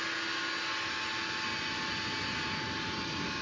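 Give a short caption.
Leaf blower running steadily at full power, blowing air into a bonfire: a loud rush of air with a steady whine.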